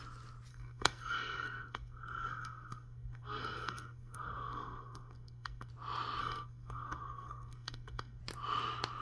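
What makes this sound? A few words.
breathing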